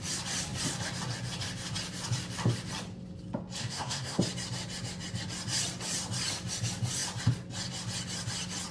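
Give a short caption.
Hand-sanding bare pine wood with sandpaper in quick back-and-forth strokes.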